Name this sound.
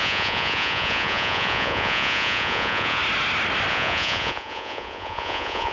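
wind rush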